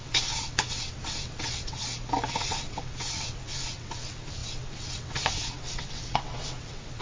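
A stick scraping paint out of a paint cup: repeated scratchy strokes, about two or three a second, over a steady low electrical hum.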